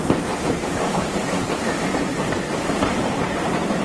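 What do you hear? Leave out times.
Steam-hauled train running, heard from a carriage window: the carriage wheels clatter steadily over the rail joints, with the hiss and working of the steam locomotive ahead.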